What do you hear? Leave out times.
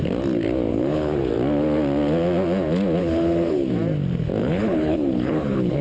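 Motocross dirt bike engine heard close up from the bike carrying the camera, revving up and dropping back over and over as the throttle opens and closes through jumps and turns.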